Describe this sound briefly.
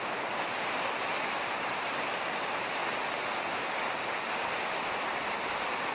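Steady rain falling, a dense, even hiss with no breaks.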